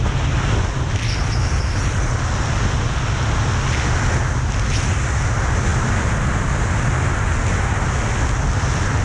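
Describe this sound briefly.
Wind buffeting a GoPro's microphone during a fast ski descent, a steady low rumble, with skis hissing and scraping over groomed snow.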